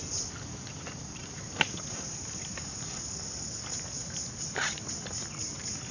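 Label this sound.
insect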